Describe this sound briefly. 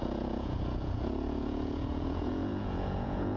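Motocross dirt bike engine at race pace, heard up close from on board, its pitch rising and falling as the throttle is worked through turns and jumps.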